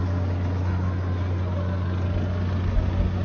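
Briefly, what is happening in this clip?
Engine of a moored cruise boat idling: a steady low hum.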